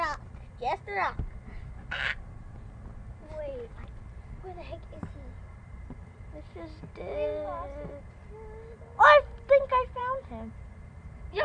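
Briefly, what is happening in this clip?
Children's high-pitched voices in short exclamations and murmurs without clear words.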